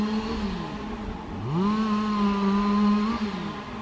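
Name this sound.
engine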